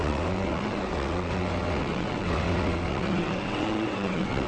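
Belt-drive scooter's single-cylinder engine being revved with the throttle held open, its note rising a little toward about four seconds in and easing off near the end. The scooter does not move under the revving: the rear wheel spins free of the gearbox output shaft, whose threads and those of the wheel hub the mechanic finds stripped.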